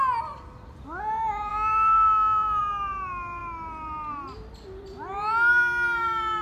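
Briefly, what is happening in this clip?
Two domestic cats yowling at each other in a face-off: long, drawn-out caterwauls that rise and fall in pitch, about five in a row.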